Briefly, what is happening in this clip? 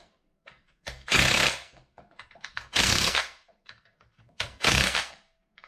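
DeWalt cordless drill with a socket extension running down the 12 mm crankcase nuts of a two-stroke engine in short bursts.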